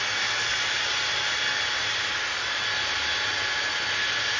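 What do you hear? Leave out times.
Hand-held hair dryer running and blowing on hair, a steady rush of air with a faint high whine from its motor.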